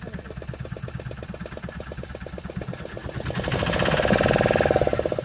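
Fishing boat's engine running with a fast, even knock, swelling louder for a couple of seconds about three and a half seconds in.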